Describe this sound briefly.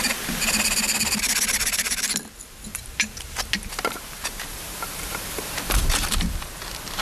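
Hand building work with stone and wood: a run of short knocks, clatters and scrapes as stones and timber are handled and set in place, in several separate stretches.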